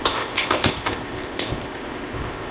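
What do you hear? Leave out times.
Plastic water bottle being handled, with scattered sharp crackles and clicks from the bottle and its screw cap.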